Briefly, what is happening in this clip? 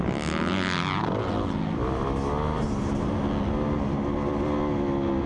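Motocross dirt bike engine running hard, its pitch rising and falling over and over as the rider opens and closes the throttle, heard from a helmet-mounted camera.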